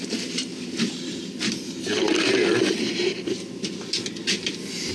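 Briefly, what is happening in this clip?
Rustling of a nylon sling pack's strap and fabric, with small clicks of its plastic buckles, as the pack is pulled on over the shoulder and adjusted close to the microphone.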